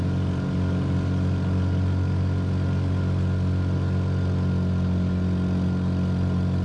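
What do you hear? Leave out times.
Honda Supra 125 single-cylinder four-stroke motorcycle engine powering a small boat, held at high revs under full throttle, giving a loud, steady drone.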